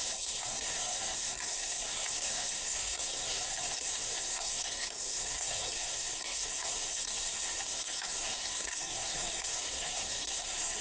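Steady rain hiss with scattered sharp ticks of raindrops striking close by.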